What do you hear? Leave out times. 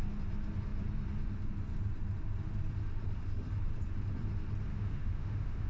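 Scania OmniLink CK270UB city bus heard from inside while under way: a steady low rumble of engine and road noise.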